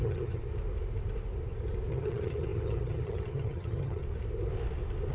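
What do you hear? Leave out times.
Steady rumble of wind buffeting a bicycle-mounted camera's microphone while riding, with the even hum of the tyres rolling on tarmac.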